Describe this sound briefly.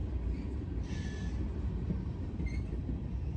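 Freight train cars (autoracks, covered hoppers and tank cars) rolling steadily past with a continuous low rumble.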